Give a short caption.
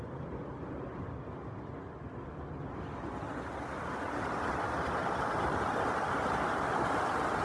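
Heavy hail coming down.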